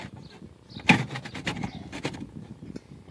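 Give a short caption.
A blue rack-and-pawl jack being raised under a trailer frame, its pawl clicking over the rack teeth.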